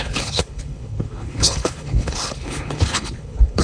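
Cardboard trading cards being slid one at a time off a hand-held stack: faint scattered flicks and rubs of card stock, about half a dozen in a few seconds.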